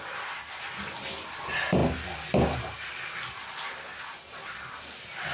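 Handheld shower spraying water onto a wet cat in a bathtub, a steady low hiss. Two sharp thumps about half a second apart, a little after one and a half seconds in, stand out as the loudest sounds.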